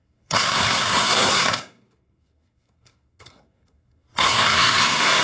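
Cordless impact driver hammering a lag bolt into a wooden bracket and post in two short bursts of about a second and a half each, with a gap of a few seconds between them: the bolt being cranked down once the bracket is square.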